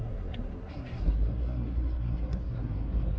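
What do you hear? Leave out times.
Car interior noise while driving: a steady low rumble of engine and road noise heard from inside the cabin.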